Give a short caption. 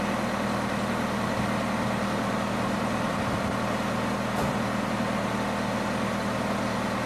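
Truck engine running steadily at a constant speed while driving the truck-mounted hydraulic crane.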